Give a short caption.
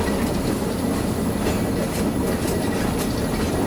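ALCO RSD-1 diesel locomotive running steadily, heard from its cab as the train rolls slowly in reverse, with a few light clicks from the wheels over the rails.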